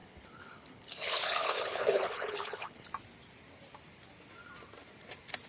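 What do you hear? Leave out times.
Water splashing and trickling as pieces of raw tuna are rinsed by hand in a metal basin, in many short irregular splashes.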